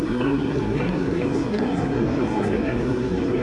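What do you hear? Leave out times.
Vintage R1-9 subway car (1930s-built) running at speed through a tunnel, heard from inside the car: a loud, steady rumble of wheels on rail and running gear, with short faint higher squeaks scattered over it.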